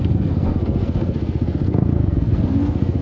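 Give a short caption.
Sport quad (ATV) engine running as it is ridden, revving up and falling back several times.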